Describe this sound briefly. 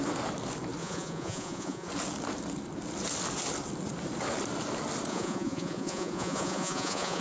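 Footsteps through dry grass and bracken.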